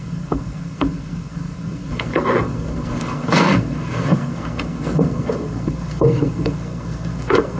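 Desk study sounds over a low steady hum: a 1st-gen Apple Pencil tapping and writing on an iPad's screen protector, with a rustle of textbook pages about three and a half seconds in. Two sharper knocks come in the second half.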